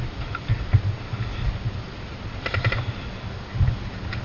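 Low thumps and rustling from a player's footsteps and gear while creeping through long grass, with a quick run of sharp clicks a little past halfway.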